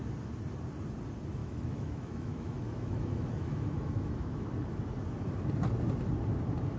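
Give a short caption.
Car cabin road noise while driving: the engine and tyres give a steady low rumble, heard from inside the car.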